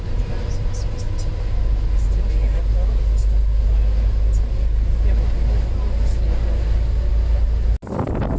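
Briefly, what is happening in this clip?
Loud, steady low rumble inside a top-deck bus running along the concrete track of a guided busway.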